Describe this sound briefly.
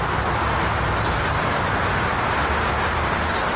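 Steady road traffic from nearby streets with short, high bird chirps scattered through.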